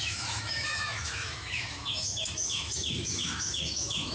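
A bird chirping: a run of short falling notes repeated about four times a second in the second half, with fainter chirps before it.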